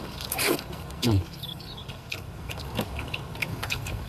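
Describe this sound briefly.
Eating by hand at close range: scattered mouth clicks and lip smacks of chewing.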